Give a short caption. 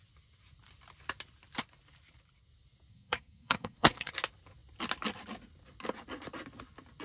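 Knife cutting through a thin plastic water bottle: irregular crackles, scratches and crinkles of the plastic.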